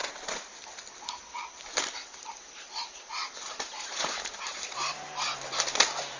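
Short animal calls repeating about every half second, with a few sharp clicks or flaps in between.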